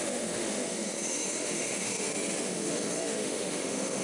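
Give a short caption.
A chainsaw engine running steadily.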